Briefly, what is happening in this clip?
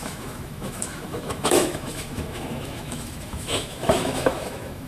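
Cardboard packaging handled with scattered light knocks and scrapes.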